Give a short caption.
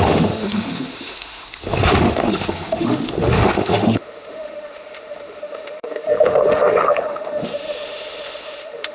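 Scuba regulator breathing underwater.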